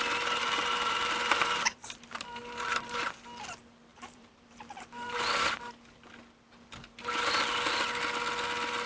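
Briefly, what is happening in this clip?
Electric sewing machine running steadily as it zigzag-stitches wide elastic onto stretch knit fabric.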